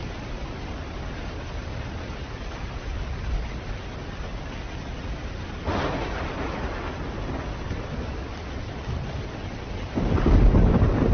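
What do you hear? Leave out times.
Heavy rain pouring steadily, with thunder.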